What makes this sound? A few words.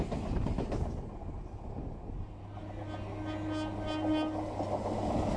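train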